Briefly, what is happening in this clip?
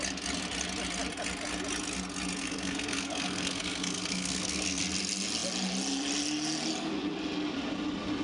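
Porsche 917LH's air-cooled flat-12 racing engine running steadily.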